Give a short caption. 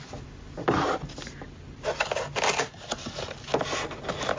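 Paper and cardboard laptop packaging handled by hand, rustling and scraping, with many scattered sharp clicks and knocks.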